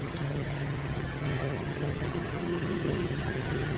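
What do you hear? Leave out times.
Outdoor background noise: a steady low rumble.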